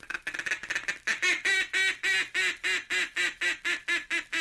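Mallard duck call blown in the feeding chuckle: about a second of rapid chatter, then a steady string of short, even quacks at about five a second, imitating a contented mallard hen to draw a flock in. It is heard from an old 78 rpm record.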